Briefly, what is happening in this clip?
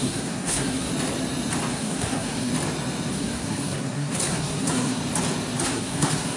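Trumpf Trumatic 160R CNC turret punch press punching sheet metal: sharp punch strokes over the machine's steady hum.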